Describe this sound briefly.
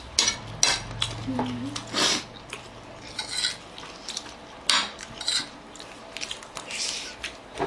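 Metal fork and spoon clinking and scraping against a plate of rice, in short irregular clicks.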